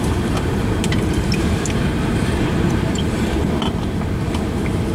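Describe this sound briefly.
Freight train of covered hopper cars rolling past: a steady rumble of steel wheels on the rails.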